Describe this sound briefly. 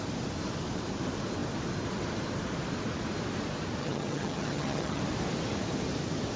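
Steady rush of surf breaking on the shore, with some wind on the microphone.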